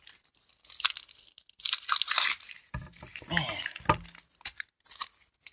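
A heavily taped mail envelope being torn open: paper and packing tape ripping and crinkling in irregular bursts. The loudest rip comes about two seconds in, followed by a few sharp snaps.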